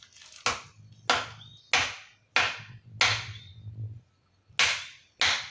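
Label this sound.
hammer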